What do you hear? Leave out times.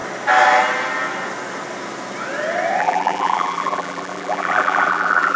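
Fire truck sirens wailing, each slowly rising and falling in pitch.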